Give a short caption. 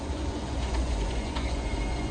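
Steady low rumble with a hiss over it, from the fire and boiling under a huge steaming cauldron of pulao.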